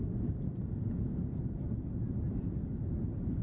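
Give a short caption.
Steady cabin noise inside an Airbus A340-300 on approach with flaps extended: a low, even rumble of airflow and the CFM56 engines.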